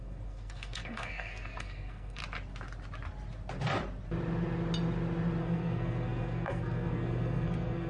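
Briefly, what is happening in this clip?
Microwave oven running with a steady electrical hum as it heats a bowl of instant germinated brown rice.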